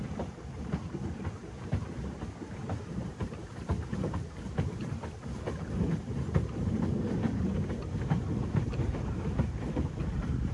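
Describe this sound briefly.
Pedal boat under way on the water: a loud, uneven low rumble of water noise and wind buffeting the microphone.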